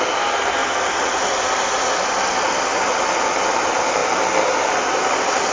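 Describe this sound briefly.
EGO 56-volt brushless battery chainsaw running at full speed, its 16-inch chain cutting through a thick, wet oak log: a steady electric-motor whine under the rasp of the chain in the wood.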